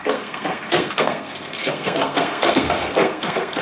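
Eating noises of a lahmacun wrapped in aluminium foil being bitten and chewed: irregular short crinkles and mouth sounds.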